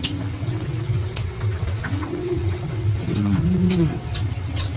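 Crickets chirping steadily, a high, evenly pulsing trill that never stops, over a low hum, with a sharp click about four seconds in.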